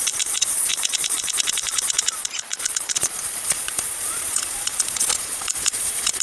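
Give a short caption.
Brass mallet striking a metal leather punch, driving holes through leather laid on a wooden block.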